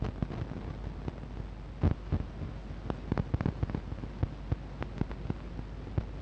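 Scattered sharp clicks and knocks from a handheld microphone being picked up and handled, most of them in the middle of the stretch, over a low steady hum.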